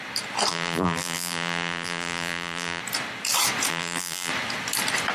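Foil wrapper of a 2017 Elite football card pack crinkling as it is handled and torn open by hand, heard as a scattered series of short crinkles and clicks.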